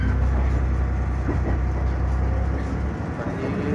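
Diesel railcar running along the track, heard from inside the passenger car: a steady rumble with a deep drone that falls away about three seconds in.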